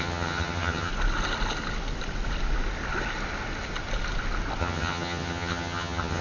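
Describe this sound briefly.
Water splashing and lapping around a small paddled outrigger canoe, with irregular paddle strokes and a few small knocks.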